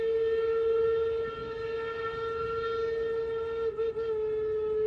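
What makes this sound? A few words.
train whistle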